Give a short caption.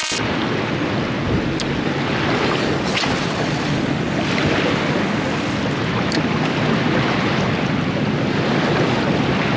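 Steady wind buffeting the microphone over choppy water slapping against a small boat's hull.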